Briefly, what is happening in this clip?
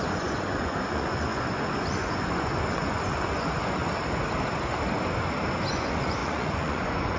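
Outdoor ambience.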